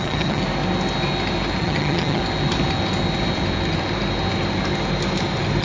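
Tablet and capsule inspection machine running: the roller conveyor and its drive give a steady hum with a few faint, irregular ticks.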